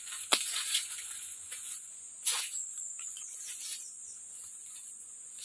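Irregular footsteps crunching on dry leaf litter, the sharpest one about half a second in, over a steady high-pitched insect drone.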